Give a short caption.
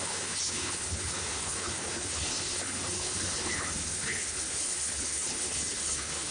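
Pressure washer jet spraying water onto a scooter, a steady hiss with the washer's motor humming low underneath and scattered splashes and knocks.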